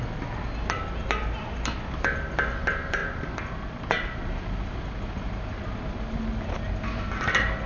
London Borough of Hammersmith and Fulham, Greater London, UK - Railings
Binaural recording of the railings surrounding the tennis court at Brook Green Park, London.
England, United Kingdom, European Union, 1 June 2013